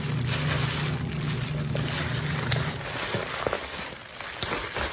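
Plastic packaging rustling and crinkling as hands tear into and handle a parcel wrapper, with scattered small crackles. A low steady hum runs under it for the first three seconds or so, then stops.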